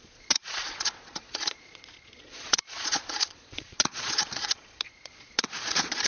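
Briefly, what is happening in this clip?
Henry lever-action .22 carbine firing a quick string of quiet, subsonic CCI CB Long rounds. Each shot is a sharp crack.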